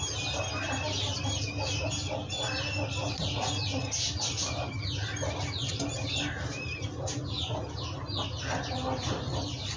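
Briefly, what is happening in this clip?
Small birds chirping busily and continuously, with chickens clucking, all faint.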